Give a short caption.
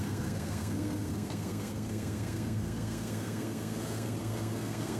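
Engines of a sportfishing boat running at speed, a steady drone over water rushing and spraying past the hull.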